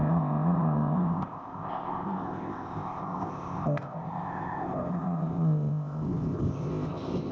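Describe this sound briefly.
Classic Lada rally car's four-cylinder engine revved hard, its pitch climbing and dropping again and again through gear changes as it accelerates and slides through corners, with tyres skidding on the asphalt.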